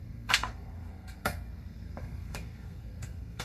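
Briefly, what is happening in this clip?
Metal clicks and clacks of pliers working the pins and retaining clips on a UFP A-60 brake actuator.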